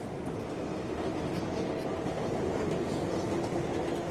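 R142A subway car running at speed, heard from inside the car: a steady rumble of wheels on rail with a low drone and occasional clicks over the rail joints.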